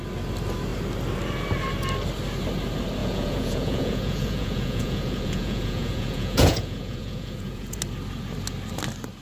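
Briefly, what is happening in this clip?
Steady road and engine noise inside a moving car's cabin.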